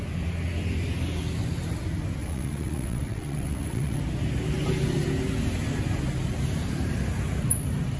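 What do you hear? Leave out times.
Street traffic on a city road.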